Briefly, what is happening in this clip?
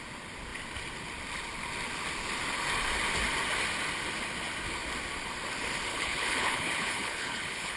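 Rushing river water around a whitewater kayak running a rapid, with water splashing over the bow.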